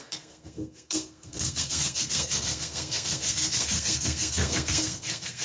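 A small plastic clothes hanger, used as a scraper, rubbed in quick back-and-forth strokes against a bathtub's surface to scrape off hard water deposits and soap scum. The scraping starts about a second in, just after a single sharp tap, and keeps up a fast, even rhythm.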